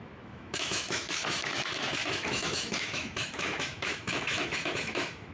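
Rapid paintball fire: a fast run of sharp pops, several a second, that starts about a second in, goes on for about five seconds and stops near the end.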